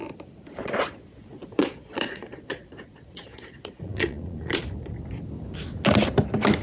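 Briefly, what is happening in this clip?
Cardboard and plastic packaging of a vinyl-figure box being handled and opened: scattered crinkles, scrapes and light taps.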